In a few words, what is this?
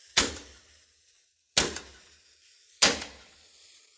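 firework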